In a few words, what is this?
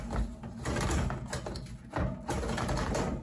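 equipment handling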